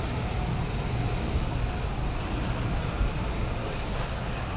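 Steady outdoor funfair background noise: a low rumble under an even hiss, with no single sound standing out.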